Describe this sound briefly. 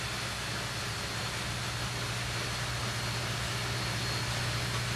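A passenger train creeping coach-first toward a road crossing, heard as a steady low drone with a faint hiss.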